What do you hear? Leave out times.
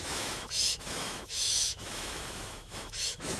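A person breathing hard close to the microphone.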